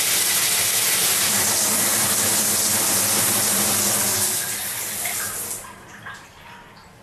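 Water spraying from a shower head with a steady hiss that starts abruptly, weakens about four and a half seconds in and stops about a second later as the head's stop button shuts off the flow, leaving a few faint drips.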